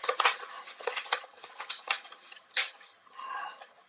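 Plastic clicks and scrapes as an AAA battery is handled and pushed into the battery compartment of a Rii RK200 wireless keyboard.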